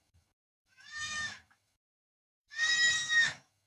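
An animal calling twice in the background, a short call about a second in, then a longer, louder one near the end.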